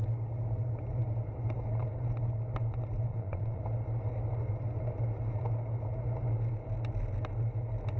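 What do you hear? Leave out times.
Steady rumble of bicycle tyres rolling on asphalt, with wind and vibration, picked up through a handlebar-mounted GoPro action camera. A few faint ticks are scattered through it.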